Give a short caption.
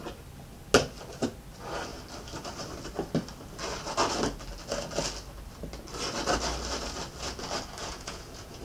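A long cardboard box being opened by hand: a blade scraping and cutting along the top, with cardboard rubbing and flaps being pulled.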